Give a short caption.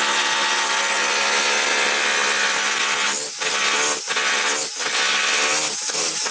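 Electric jackhammer chiselling into a concrete slab floor. A few short knocks come first.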